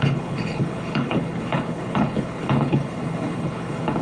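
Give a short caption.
A steel threaded rod is screwed by hand into a wooden guitar neck heel, its threads catching in the aluminum dowel inside with small irregular clicks and scrapes.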